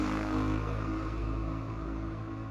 Soundscapes > Urban
20250513 0938 motorbike and alarm phone microphone
motorbike and alarm
field, recording, atmophere